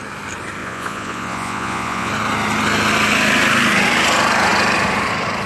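An engine-driven vehicle or machine passing close by, growing louder to a peak about three and a half seconds in and then fading.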